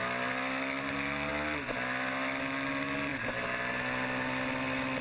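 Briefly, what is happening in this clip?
Kawasaki parallel-twin race motorcycle engine heard on board at full throttle.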